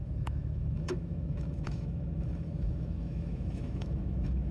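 Steady low rumble of a car driving, heard from inside the cabin, with three short sharp clicks in the first two seconds.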